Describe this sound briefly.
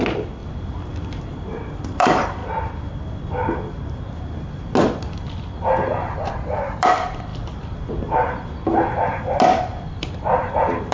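A toddler's toy golf club striking golf balls on a concrete patio.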